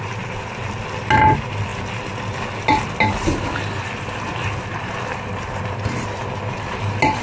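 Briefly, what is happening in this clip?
A wooden spoon stirring julienned vegetables as they sauté in a stone-coated pot, with a faint steady sizzle.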